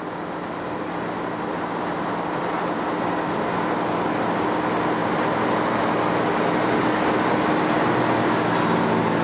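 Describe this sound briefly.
Ultralight aircraft's engine and propeller running steadily through the takeoff and climb-out, heard from inside the cockpit.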